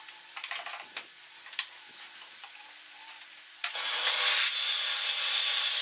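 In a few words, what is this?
table saw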